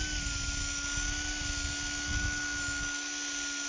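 Central Pneumatic 2-inch random orbital air sander running at 90 psi while sanding a metal casting: a steady high whine over the hiss of its air exhaust, with a low rumble from the pad on the metal. The pitch drops slightly about half a second in, as it bears on the work.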